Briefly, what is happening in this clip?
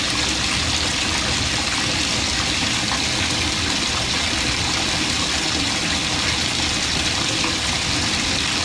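Bathtub tap running steadily, its stream pouring into a tub of water covered in thick foam as the bath fills.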